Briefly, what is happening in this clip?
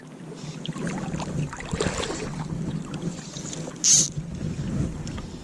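Fly line swishing in three short hisses as a fly rod is cast and line is handled.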